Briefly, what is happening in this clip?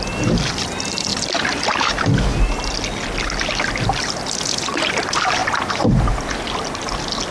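Canoe being paddled.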